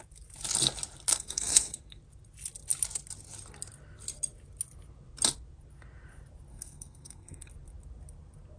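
Metal costume jewellery clinking and jangling as pieces are handled and shifted in a pile: a run of clinks about a half to one and a half seconds in, more scattered ones after, and a single sharp clink about five seconds in.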